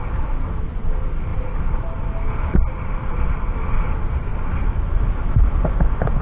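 Wind rumbling on the microphone, with a few sharp knocks about two and a half seconds in and again near the end.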